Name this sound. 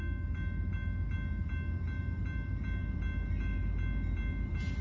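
train horn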